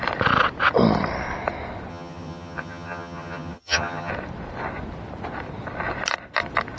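Handling noise of sharp clicks and knocks, with a cluster near the end as a plastic tackle box is handled. About half a second in there is a brief falling tone.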